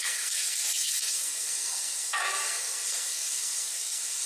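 Onion, garlic and bell pepper sautéing with dried beef in a pan, giving a steady sizzle. Light clicks and rustles come in the first second, and a short clatter about halfway through.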